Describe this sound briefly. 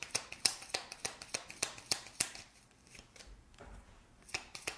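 A tarot deck being shuffled by hand.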